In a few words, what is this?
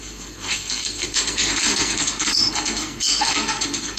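kitten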